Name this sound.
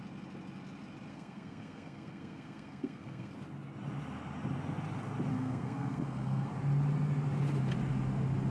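bus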